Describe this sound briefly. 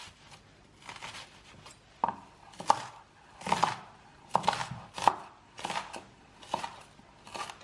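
Chef's knife chopping an onion on a wooden cutting board.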